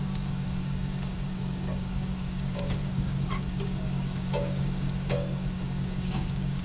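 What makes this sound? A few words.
hand sewing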